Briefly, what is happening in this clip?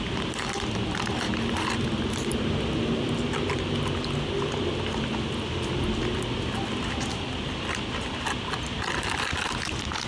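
Red plastic candy packet crinkling and crackling as it is handled, in scattered bursts.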